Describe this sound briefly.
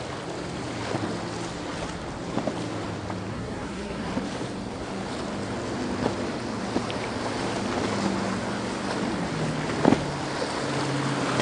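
Powerboat engines running hard through rough inlet waves.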